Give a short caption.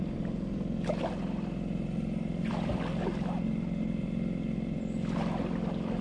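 Small boat's engine running steadily under way.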